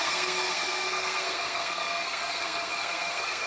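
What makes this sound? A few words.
cooling fan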